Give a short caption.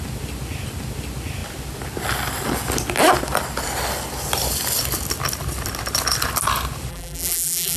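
Crinkly rustling and pattering in irregular bursts as loose plastic sequins are handled and poured onto slime in a glass tray.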